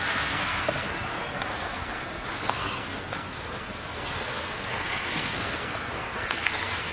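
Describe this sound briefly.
Steady rushing ambience of an ice rink during a youth hockey game, with a few faint clicks.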